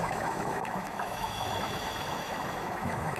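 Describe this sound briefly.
Scuba diver breathing through a regulator underwater.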